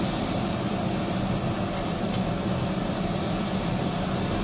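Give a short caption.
Heavy mining machines running: the diesel engines of a Volvo EC950E excavator and an XCMG XDE150 haul truck hum steadily while the excavator loads the truck and the truck pulls away.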